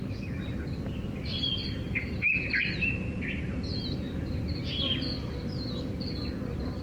Ayn Hamran, Dhofar, Oman - birds at sunrise
small part of the dawn chorus in Ayn Hamran.
عمان, 14 January 2014